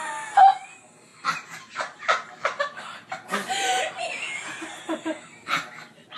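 A girl splutters out a mouthful of dry ground cinnamon in a loud, breathy burst, then laughs in short fits as she doubles over.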